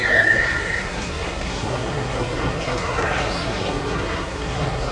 Ernst-Reuter-Platz, Monheim am Rhein, Deutschland - Monheim am Rhein - Ernst Reuter Platz
At Ernst Reuter Platz in Monheim am Rhein - the sound of the square near the small playground - children runnining around and making noises
soundmap nrw - topographic field recordings and social ambiences
Nordrhein-Westfalen, Deutschland, 16 July 2022, ~16:00